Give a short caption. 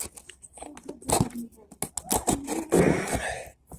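Plastic wrapping on a box of trading cards being cut and torn open.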